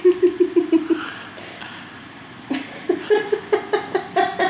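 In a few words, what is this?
laughter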